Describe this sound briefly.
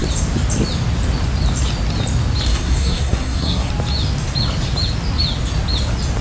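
Rural outdoor ambience.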